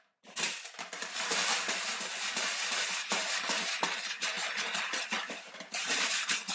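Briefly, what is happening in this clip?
Brass cartridge cases rattling and clinking in a hard-plastic shell sorter tray shaken inside a five-gallon bucket, so that the smaller cases fall through its grooves. Scattered clinks come first.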